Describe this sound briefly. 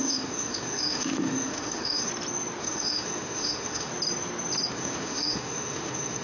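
Crickets chirping.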